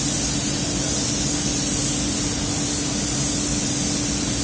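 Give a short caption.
Gravity-feed compressed-air paint spray gun hissing steadily as it sprays paint, over a steady low hum.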